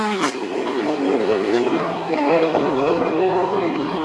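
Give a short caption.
Volkswagen Polo R WRC rally cars' turbocharged four-cylinder engines at full attack on a special stage, pass after pass. The engine note climbs and drops over and over as the cars shift through the gears, with short lulls between passes.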